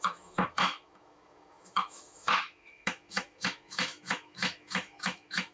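Knife chopping peeled apple into small dice on a wooden cutting board: a few separate strikes, then a steady run of about three chops a second from about three seconds in.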